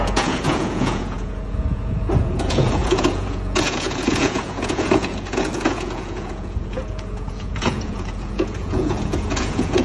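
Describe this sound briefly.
A demolition excavator's grab tearing apart the upper deck of a Plaxton President double-decker bus: irregular crunching and crashing of metal panels and glass.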